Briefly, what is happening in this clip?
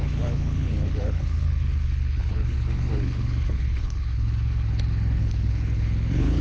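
2019 Triumph Scrambler's parallel-twin engine running under way on a dirt road, its pitch rising and falling several times with throttle and gear changes, over a heavy low rumble on the microphone.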